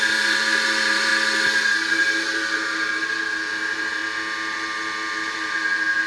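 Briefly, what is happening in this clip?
Electric motor run at full speed from a soft starter, making a steady whine.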